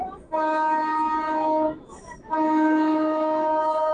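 Train horn sounding two long, steady blasts, each about one and a half to two seconds, with a short break between them.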